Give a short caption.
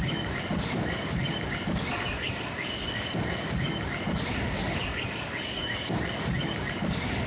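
Outdoor ambience: many birds chirping in short calls, under irregular low rumbles of wind buffeting the microphone.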